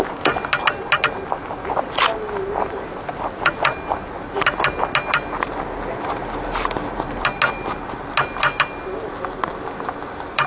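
A pet rabbit crunching pieces of cucumber from a dish: quick, irregular crunches in short runs, with pauses between bites.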